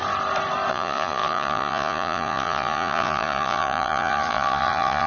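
Electric wire-rope hoist running steadily, its motor giving an even whine made of several held tones.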